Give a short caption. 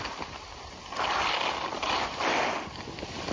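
Skis sliding and scraping over groomed piste snow, with wind buffeting the microphone.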